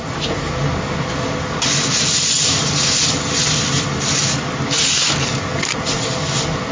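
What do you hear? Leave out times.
Kitchen work sounds over a steady hum: a couple of bursts of hiss and a few sharp clicks or knocks.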